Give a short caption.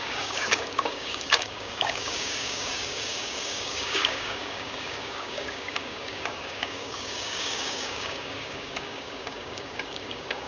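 A hot 4140 steel block being quenched in a bucket of water to harden it: the water bubbles and crackles against the steel.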